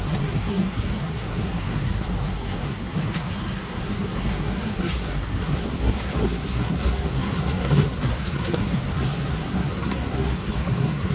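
Steady low rumble of a tram running along the track, heard from inside the passenger cabin, with wheels on rails and running gear. A few faint clicks come through now and then.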